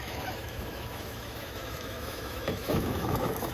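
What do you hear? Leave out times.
Traxxas TRX-4 Bronco 1/10-scale RC crawler creeping over loose rocks and dry leaves: tyres and chassis scraping and crunching, with a few sharp knocks of the truck against rock.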